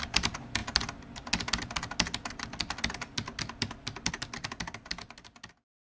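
Rapid typing on a computer keyboard, a dense run of key clicks, several a second. It fades slightly and cuts off abruptly near the end.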